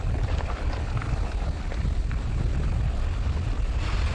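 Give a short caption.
Wind buffeting the microphone as a mountain bike rides fast down a gravel dirt trail, with the tyres crunching and the bike rattling over the rough ground.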